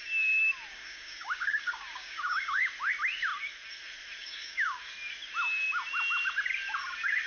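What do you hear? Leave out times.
Tropical rainforest dawn chorus: many birds calling at once, with quick sweeping chirps and short whistled notes.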